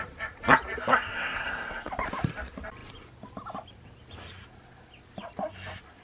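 Broody Golden 300 hybrid mother duck, defensive over her nest and ducklings, giving short low calls, with a couple of sharp clicks about half a second in and a breathy noise just after.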